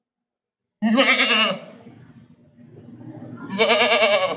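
Goat bleating twice, about two and a half seconds apart, each bleat under a second long with a quavering pitch.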